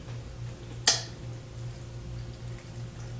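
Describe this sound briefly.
Close-up eating sounds: scattered small mouth clicks and lip smacks as fingers are licked and food is chewed.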